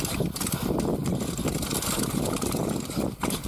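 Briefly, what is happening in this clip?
Mountain bike descending a dirt trail: rushing wind on the mic with tyre roar, and frequent knocks and rattles from the bike over bumps.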